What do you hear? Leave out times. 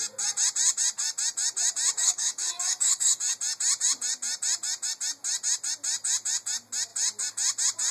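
Zebra finch chick giving food-begging calls.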